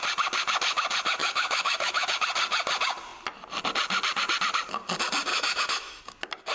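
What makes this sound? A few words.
file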